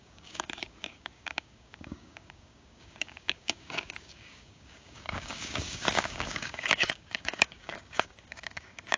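Crinkling and rustling with sharp little clicks as small cardboard sample boxes and a zippered cosmetics pouch are handled, with a longer, denser rustle between about four and a half and six and a half seconds in.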